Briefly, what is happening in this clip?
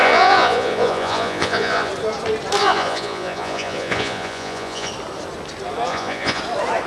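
Players shouting and calling to each other, with scattered sharp knocks of a football being kicked and bouncing on a hard court surface.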